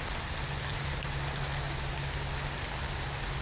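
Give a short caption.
Steady rain falling, a fine even patter.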